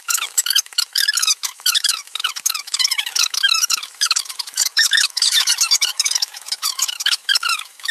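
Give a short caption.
Fast-forwarded audio of a home poker game: table talk and the clatter of chips and cards sped up into a high-pitched, squeaky chatter with no low sound at all.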